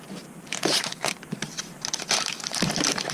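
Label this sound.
foil wrapper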